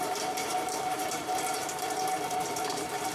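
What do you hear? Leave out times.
A steady mechanical hum with a constant high tone, over a faint crackle of fine ticks.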